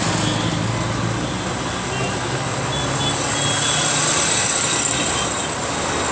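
Steady highway traffic noise: a constant rush of passing vehicles with a low engine hum underneath.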